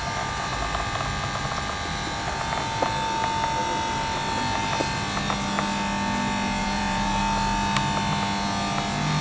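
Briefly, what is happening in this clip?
Steady electrical hum and buzz, with a high whine that fades in and out and a few faint clicks.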